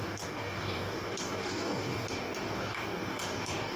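Spoon clinking against a white bowl while fresh cream and condensed milk are stirred by hand: several light, irregular clicks over a faint steady hum.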